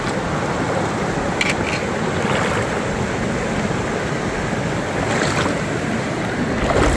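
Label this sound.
creek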